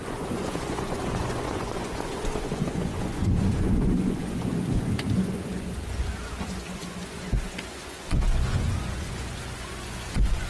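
Heavy rain falling steadily, with a few sharp knocks in the second half. Near the end a car engine starts and revs up, its pitch rising.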